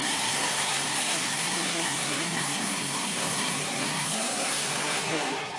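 Monster truck's V8 engine running loud and steady as the truck drives, then revving up about four seconds in and easing off near the end.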